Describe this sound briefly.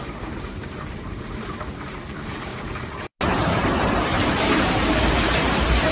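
Steady rush of heavy surf and wind at the sea.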